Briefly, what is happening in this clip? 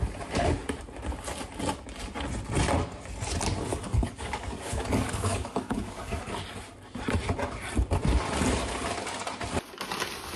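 Brown kraft packing paper crinkling and rustling while a cardboard delivery box is handled and unpacked, with scattered knocks of the box and items.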